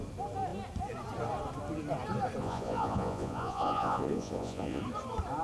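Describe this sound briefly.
Indistinct voices of players and spectators calling out during an outdoor football match.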